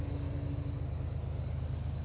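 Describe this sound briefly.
Diesel freight locomotives running with a steady low engine drone that slowly gets quieter.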